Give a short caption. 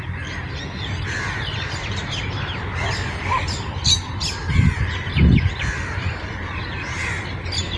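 Crows cawing on and off, with scattered fainter bird chirps over a low steady rumble.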